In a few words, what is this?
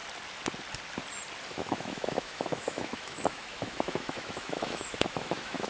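footsteps in snow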